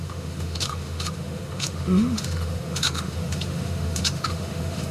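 A person chewing a mouthful of tagliatelle, with many small wet mouth clicks, and a brief "mm" about two seconds in. A steady low hum runs underneath.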